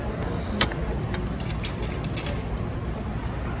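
Street ambience with a steady low rumble of traffic, a sharp click about a second in and a few lighter clicks after it.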